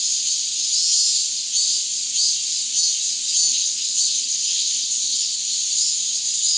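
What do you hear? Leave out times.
Cicadas singing in a dense, steady chorus of high-pitched buzzing.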